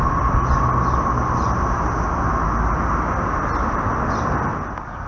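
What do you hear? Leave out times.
Muni Breda light rail vehicle running on street track and pulling away, a steady high whine over a low rumble.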